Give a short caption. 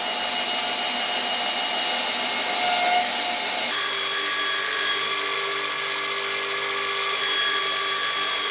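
Belt grinder running, its abrasive belt grinding a steel knife blade.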